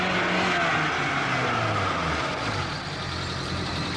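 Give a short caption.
A car driving up and slowing.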